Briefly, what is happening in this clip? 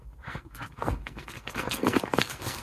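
Plastic mailing bag crinkling and rustling as hands handle and pick at it, with many small irregular crackles and ticks.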